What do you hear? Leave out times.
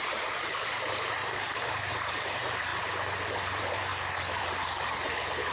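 Steady rush and trickle of a small mountain stream.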